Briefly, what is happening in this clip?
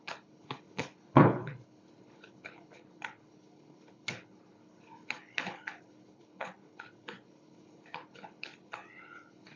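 Tarot cards being shuffled by hand.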